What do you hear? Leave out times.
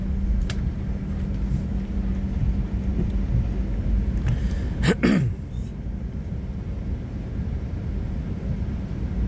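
Cabin noise of a Boeing 737-800 taxiing on one engine after the other has been shut down: a steady low rumble with a constant hum.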